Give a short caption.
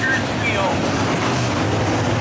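A pack of IMCA dirt-track modified race cars running at speed past the grandstand, their engines revving in a dense roar.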